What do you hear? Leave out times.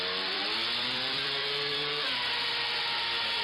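Two-stroke dirt bike engine revving hard.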